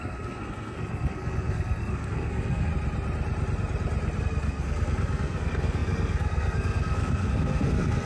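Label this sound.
motorcycle engine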